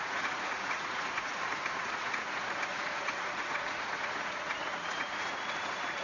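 Concert audience applauding steadily: many hands clapping at once.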